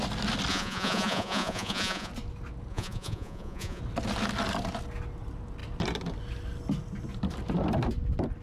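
Crushed ice rattling and crunching in a plastic cooler as a hand digs through it for fish, in several bursts, with a few sharp knocks in the second half.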